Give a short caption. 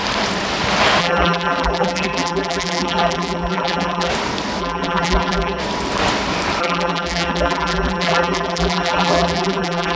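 Meat frying in a pan, a steady sizzling hiss.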